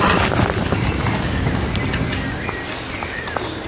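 A few soft knocks of a hoe blade striking soil in the first second, then faint scraping and rustling from weeding by hand and hoe.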